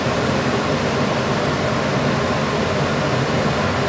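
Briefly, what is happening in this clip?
A steady rushing noise.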